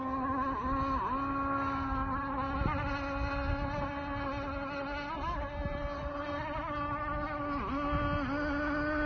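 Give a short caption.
Zenoah 29.5 cc two-stroke gas engine of an RC rigger race boat running flat out, a steady high buzz with a few brief dips in pitch.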